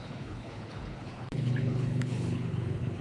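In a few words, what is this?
vehicle engine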